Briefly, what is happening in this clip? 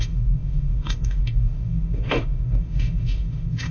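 Rechargeable batteries and a clear plastic battery case being handled, with a plastic battery charger picked up.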